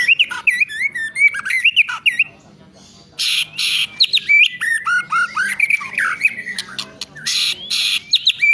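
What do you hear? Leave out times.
White-rumped shama (murai batu) singing continuously in full voice.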